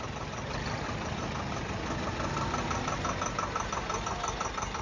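Tractor diesel engine running at a steady speed with an even, fast clatter.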